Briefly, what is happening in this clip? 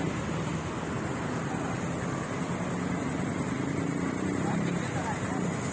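Steady road noise of idling engines and traffic, with several people talking in the background over it.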